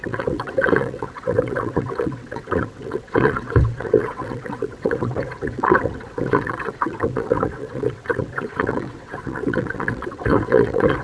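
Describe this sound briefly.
Kayak paddling on calm water: a constant, uneven crackle of small splashes and drips from the paddle and water against the hull.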